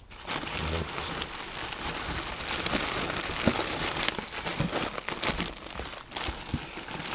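Pink bubble wrap and a plastic bag crinkling as they are unwrapped by hand: a dense, steady rustle with a few sharper crackles.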